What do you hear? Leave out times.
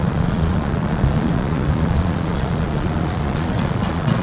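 Insects trilling in a steady, high-pitched chorus that runs on without a break, over a faint low hum.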